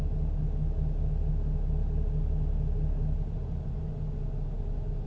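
A steady low hum or rumble, easing slightly about three and a half seconds in.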